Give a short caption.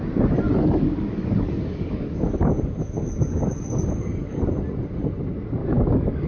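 Electric local train's coaches rolling past close by, a steady rumble with wheels clacking over rail joints.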